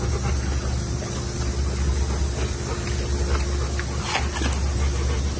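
Chimpanzee biting and chewing a red apple, with a sharp crunch of a bite about four seconds in, over a steady low hum.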